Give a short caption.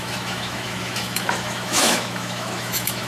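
Hand-handling noises as rubber fuel line is worked onto a fitting.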